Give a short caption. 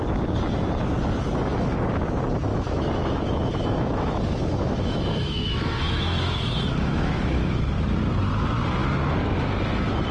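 Motorcycle riding through city traffic: steady engine and road noise mixed with wind buffeting the mic.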